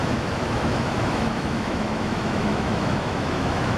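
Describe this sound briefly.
River in flood pouring over a low dam and down rock falls: a loud, steady rushing of white water, the river swollen by snowmelt and heavy rain.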